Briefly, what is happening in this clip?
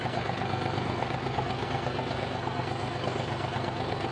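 John Deere tractor's diesel engine idling steadily.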